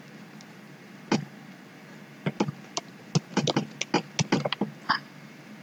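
Computer mouse buttons clicking: one click about half a second in, then a quick irregular run of a dozen or so clicks over the next few seconds while painting with the pencil tool in an image editor.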